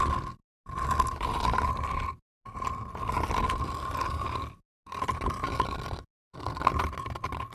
Sound effects > Natural elements and explosions
Rock sliding
A medium sized rock slinding on concrete